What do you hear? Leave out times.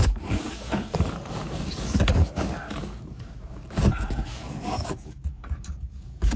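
Packaging and craft supplies being handled as a goodie bag is opened and unpacked: irregular rustling and scraping with scattered small clicks and knocks.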